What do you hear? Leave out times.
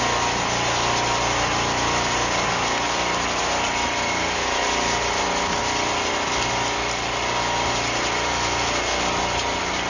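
Supermarket refrigeration compressor rack running: a loud, steady machine drone with a constant low hum, loud enough to drown out a voice.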